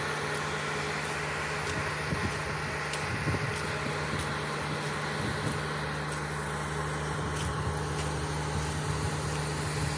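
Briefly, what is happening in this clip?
Steady low drone of diesel engines and heavy machinery in a container terminal.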